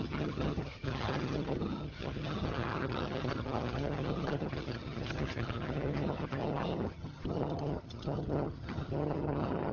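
Enduro motorcycle engine running hard under throttle, with a few brief dips in between, and wind buffeting the microphone.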